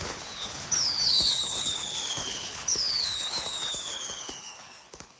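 Fireworks: two whistling rockets, each a falling whistle, about a second and two and a half seconds in, over steady crackling, fading away at the end.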